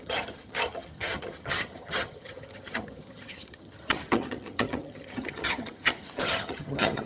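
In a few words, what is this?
screwdriver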